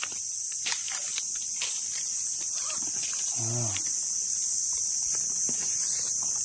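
A steady, high-pitched drone of insects, with scattered light rustles and clicks as dry leaves and twigs are handled in a plastic basin. A brief voiced sound comes a little before the middle.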